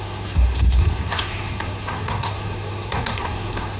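Computer keyboard typing: an irregular run of about a dozen key clicks, with a dull low thump near the start, over a steady low hum.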